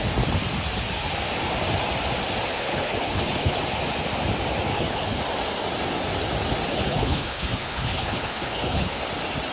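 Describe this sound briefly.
Steady rushing of a waterfall pouring into a rock pool.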